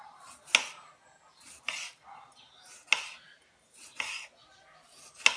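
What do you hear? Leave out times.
Kitchen knife slicing a tomato into rounds on a cutting board.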